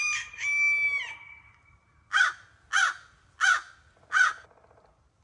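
A rooster crows once, a drawn-out crow ending in a long held note. Then a crow caws four times, harsh short caws evenly spaced about two-thirds of a second apart.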